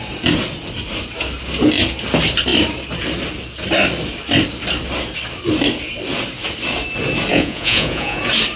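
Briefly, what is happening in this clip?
Pigs grunting, in short irregular bursts.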